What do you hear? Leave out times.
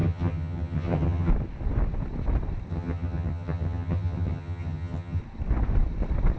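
Wind buffeting the microphone of a bicycle-mounted camera at riding speed, with road rumble and frequent small rattles from the bike over the tarmac.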